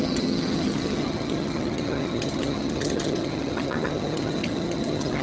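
Portable canister gas stove burner running with a steady roar, starting with a sharp click about a third of half a second in; scattered small clicks and knocks over it.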